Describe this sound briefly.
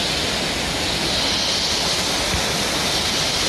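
A tall jungle waterfall, the El Chorro Macho, pouring down a rock face onto the stones below in a steady, unbroken rush of water.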